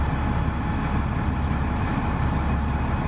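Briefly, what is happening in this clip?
Onboard sound of a 2002 Gillig Advantage transit bus with a Cummins ISC diesel and Voith 864.3E transmission: a steady low engine rumble with a whine holding one pitch for most of the time.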